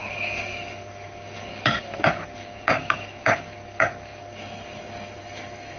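Metal spoon stirring thick instant custard in a glass measuring jug, clinking against the glass in a handful of short, sharp taps between about one and a half and three and a half seconds in.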